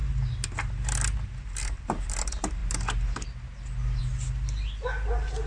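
Scattered metallic clicks and rattles from hands working at the heater hoses in a car's engine bay, over a steady low rumble. A brief high whine comes near the end.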